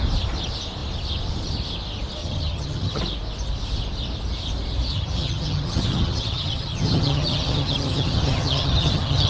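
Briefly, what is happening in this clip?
A flock of sparrows chirping continuously in the trees: many overlapping high chirps with no break.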